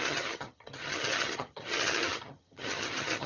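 Melbourne W-class tram destination blind being wound through its box by hand: the blind rustles and scrapes over its rollers in regular strokes, about one a second, with short pauses between turns.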